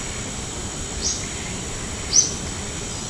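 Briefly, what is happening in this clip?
A bird chirping.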